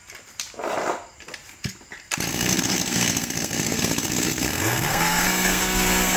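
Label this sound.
brush cutter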